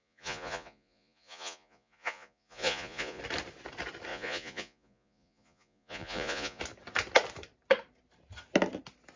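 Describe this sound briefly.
Close-up kitchen prep handling sounds: a plastic food bag crinkling and rustling as tofu and chopped greens are put into it, with irregular clicks and knocks of containers and utensils.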